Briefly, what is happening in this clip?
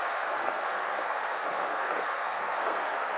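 Steady rush of mountain river water flowing over a riffle.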